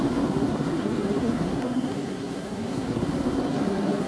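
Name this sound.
motorcycle engine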